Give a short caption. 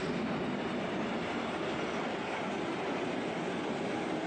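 ÖBB class 2143 diesel-hydraulic locomotive's SGP 12-cylinder engine working hard as it hauls a train of coaches uphill past.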